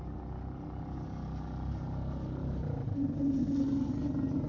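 Motor vehicle engine running and getting steadily louder, with a steady droning hum coming in about three seconds in.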